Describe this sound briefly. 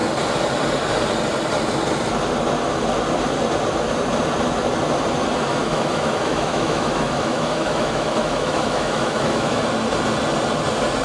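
Jet aircraft noise: a steady, loud, even rushing sound with no breaks.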